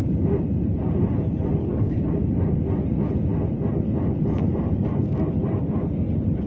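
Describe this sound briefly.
Jet airliner taking off, heard from the cabin beside the wing: the engines at takeoff power make a loud, steady, low rumble through the takeoff roll, the liftoff and the initial climb.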